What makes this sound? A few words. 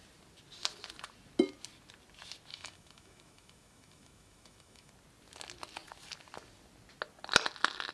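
piping bag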